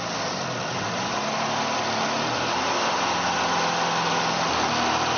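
Lada four-cylinder petrol engine running on a Toyota 2C-T diesel high-pressure injection pump, its revs creeping up as the pump lever is opened to feed more fuel.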